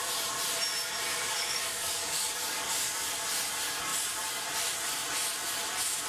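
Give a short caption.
Mount Washington Cog Railway steam locomotive No. 9 'Waumbek' working along the track, its exhaust chuffing rapidly and evenly over a steady hiss of steam.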